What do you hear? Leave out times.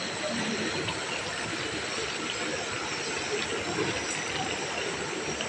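Beef karahi curry cooking in a steel pot, a steady sizzling hiss.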